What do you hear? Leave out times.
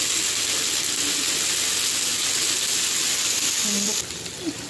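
Egg omelette with afritada filling sizzling in a nonstick frying pan as it is rolled over with a wooden spatula.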